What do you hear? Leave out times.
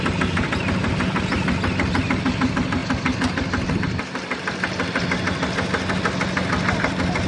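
Two-wheel walking tractor's single-cylinder diesel engine running steadily as it pulls a trailer cart, with a rapid, even chugging beat.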